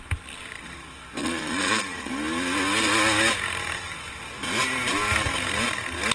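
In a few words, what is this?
dirt bike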